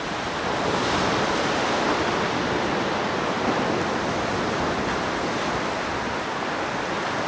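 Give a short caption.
Sea waves breaking offshore and washing up a flat sandy beach.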